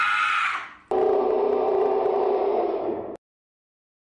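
A woman's high-pitched, held scream, about a second long, the second of two in a row. A lower, steady, loud sound of about two seconds follows and cuts off abruptly.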